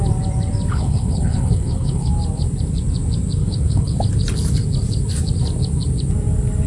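A high chirping call repeated rapidly, about six chirps a second, stopping about six seconds in, over a steady low rumble. A lower wavering tone sounds in the first few seconds.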